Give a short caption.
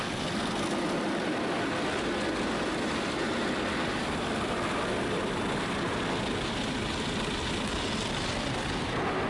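Mark VII SoftWash XT rollover car wash running its hub-scrub stage, a steady rush of water spray hitting the car's body and windows together with the machine running, heard from inside the cabin.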